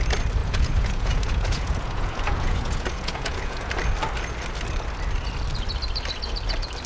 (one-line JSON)
{"title": "Rezerwat Morasko, Meteorytowa road - bumpy ride", "date": "2015-05-24 12:35:00", "description": "two bikes bouncing and clanking on a road made of uneven concrete slabs full of holes and bumps.", "latitude": "52.48", "longitude": "16.89", "altitude": "122", "timezone": "Europe/Warsaw"}